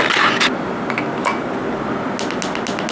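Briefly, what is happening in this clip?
Hands unboxing a small boxed gadget: a cardboard box and its paper inserts sliding, scraping and rustling in short bursts, with scattered clicks.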